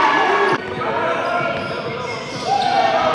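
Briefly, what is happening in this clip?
Indoor basketball game: a basketball bouncing on the gym floor amid players' voices calling out, in a large echoing hall.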